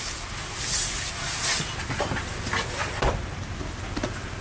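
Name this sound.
hand rubbing, fire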